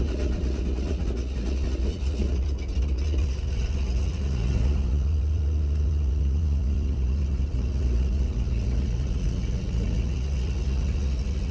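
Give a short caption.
Corvair-based air-cooled flat-six aircraft engine cranked on the starter, catching at once and settling into a steady idle with the propeller turning.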